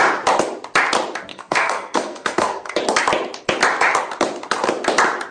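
A small group of people clapping their hands, in regular loud swells about every half second, stopping abruptly near the end.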